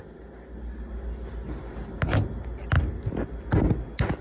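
A handful of sharp knocks and taps, about six in the second half, as things are handled and bumped at a kitchen counter.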